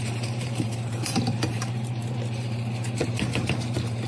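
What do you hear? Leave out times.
Ground chicken and water chestnuts cooking in a cast iron skillet with a soft, even sizzle over a steady low hum; a spoon stirs and scrapes through the mixture.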